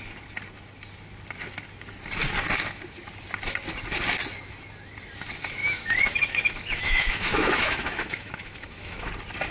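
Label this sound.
bird wings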